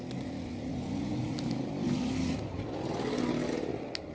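A motor vehicle's engine running, its pitch and loudness rising and falling twice. There is light plastic crinkling and a few small clicks from a soft plastic sachet being squeezed into a bottle neck.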